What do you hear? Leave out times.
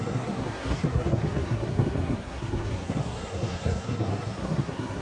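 Wind buffeting the microphone over the steady rush of small waves breaking on a sandy beach.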